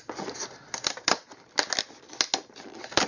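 Cardboard collection box with a clear plastic blister window being handled and opened: irregular sharp clicks and crinkles of card and plastic.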